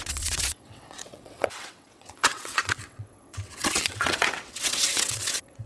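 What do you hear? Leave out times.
Unboxing handling noise: cardboard and plastic packaging rustling and tearing, with sharp irregular taps and clicks as a phone charger, case and other accessories are picked up and set down on a hard stone tabletop.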